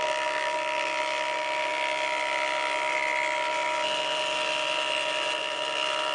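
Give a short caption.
Milling machine running with a steady whine as its spinning cutter skims the top of an aluminium Kawasaki X2 jet ski cylinder, decking it flat for a new gasket surface.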